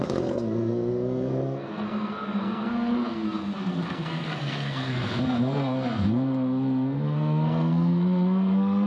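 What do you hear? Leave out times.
Several rally cars, among them a Mitsubishi Lancer Evolution, a Škoda Fabia R5 and an Opel Adam, driven hard one after another on a wet road, their engines revving up and dropping back again and again through gear changes. Stretches of loud hiss from the tyres throwing up spray run alongside the engines.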